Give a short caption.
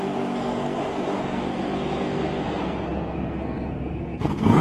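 Loud drag race cars launching and accelerating down the strip, engine pitch climbing and falling as they run.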